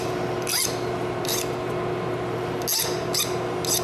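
A hand file drawn in short, light strokes across a small cast rifle front sight, taking burrs off its base: about six brief metal scrapes at uneven intervals.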